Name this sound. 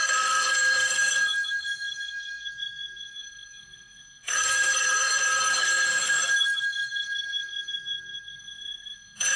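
telephone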